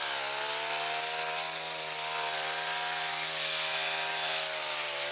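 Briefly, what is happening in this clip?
Small four-stroke Honda GX50-style trimmer engine on a multi-tool running at high speed and driving the hedge trimmer attachment through brambles.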